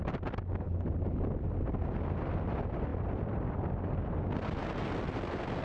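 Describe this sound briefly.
Single-engine light aircraft's propeller engine idling on the ground.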